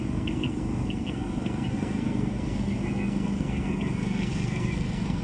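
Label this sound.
golf shot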